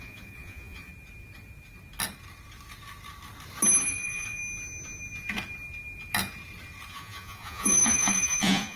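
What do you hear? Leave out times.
Koehler German 8-day mantel clock striking as its minute hand is turned by hand.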